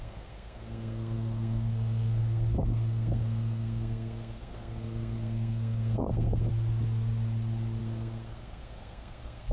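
A steady low hum held twice, each time for about three and a half seconds, swelling up and fading away, with a few soft knocks in between.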